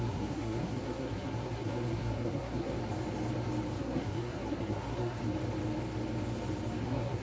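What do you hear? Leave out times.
Wood lathe running steadily with a resin pen blank spinning between centres: a constant machine hum made of several steady tones.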